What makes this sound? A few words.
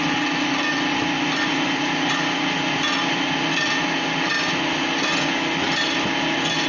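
resurfacing machine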